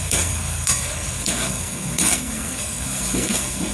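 Metal spatula stirring chicken and squid balls in a steel wok, knocking and scraping against the pan about five times at uneven intervals. The sauce sizzles low underneath, with a steady low hum.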